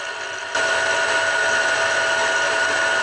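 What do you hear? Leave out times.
Milling machine's cutter taking a surface cut across a cast aluminium block: a steady high whine over a rough cutting noise.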